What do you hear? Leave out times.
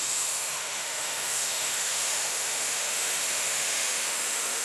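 Case IH Open Super Stock pulling tractor's multi-turbocharged diesel engine running at full throttle while it pulls the sled.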